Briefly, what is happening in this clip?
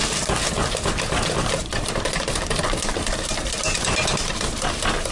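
Wire whisk beating thick chocolate frosting in a metal saucepan: a fast, uneven clatter of clicks as the wires strike the pan's side and bottom.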